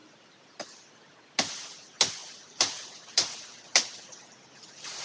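Blade chopping into a tree branch: one light strike, then five sharp hacks a little over half a second apart. Leaves rustle near the end.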